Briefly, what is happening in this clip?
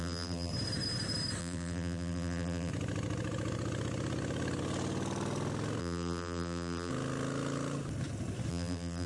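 Harley-Davidson Sportster 72's air-cooled V-twin running under way, the pitch climbing and dropping back again and again as it pulls up through the gears.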